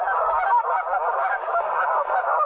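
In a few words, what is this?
goose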